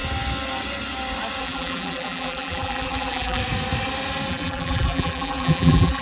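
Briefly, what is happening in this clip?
Y6 coaxial tricopter drone's six electric motors and propellers running steadily in flight, a chord of steady whining tones.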